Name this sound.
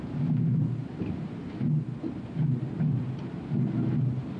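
drum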